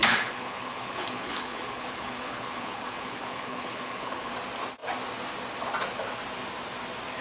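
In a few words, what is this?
centrifuge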